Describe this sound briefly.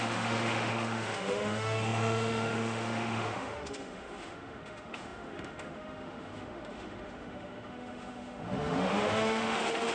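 Two-stroke leaf blower running at high throttle.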